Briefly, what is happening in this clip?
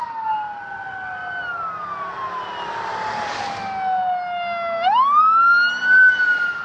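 Several police cruiser sirens sounding as the cars drive past.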